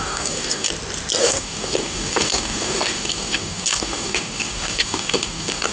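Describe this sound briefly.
A person chewing soft slices of boiled beef tongue, with scattered short wet mouth clicks.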